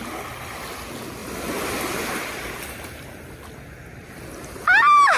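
Small waves lapping on a sandy Lake Huron shore. About four and a half seconds in comes a short, loud, high cry that rises and then falls in pitch.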